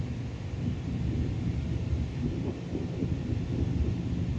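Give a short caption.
Distant twin-engine jet airliner's engines rumbling as it rolls along the runway.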